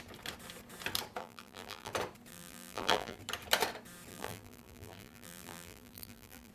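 Irregular clicks and clatter of small hard objects being handled, with about a dozen sharp knocks spread through, over a faint steady hum.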